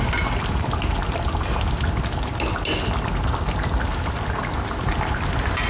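Chicken curry simmering and bubbling in a pan on the stove, with a handful of short sharp pops or clicks spread through.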